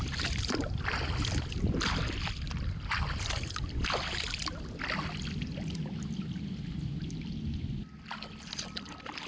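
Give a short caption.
Kayak paddling: the paddle blades splash in and out of calm water again and again, with water dripping between strokes.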